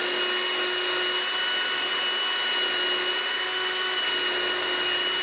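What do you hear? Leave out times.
Cordless drill spinning a wire brush inside a core plug hole of an engine block, scouring out paint and rust. It is a steady high whine over a rasping hiss, running without a break.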